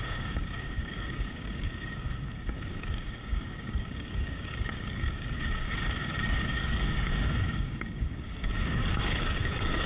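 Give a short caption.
Wind rushing over a GoPro HD2 camera and skis hissing over groomed snow during a downhill run.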